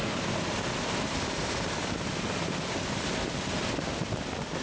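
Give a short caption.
Vehicle driving fast over desert sand, heard from inside the cab: a steady engine drone under loud wind buffeting the microphone, with frequent knocks and rattles from the jolting ride.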